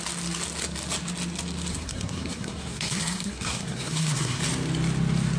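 Hands handling the plastic-bagged siren and loudspeaker kit, with light plastic rustling and small clicks and one sharper click about three seconds in, over a steady low electrical hum. The siren itself is not sounding.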